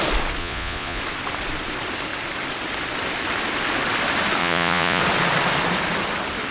Vilnius, Lithuania - Dancing fountain in the middle of a park
A short routine of a programmed dancing fountain, captured with ZOOM H5. The strength of water streams keeps changing in different intervals, and then abruptly stops, leaving us with surrounding park ambience.